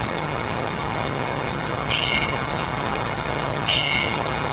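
Two short, high-pitched animal calls about a second and a half apart, over a steady background hiss.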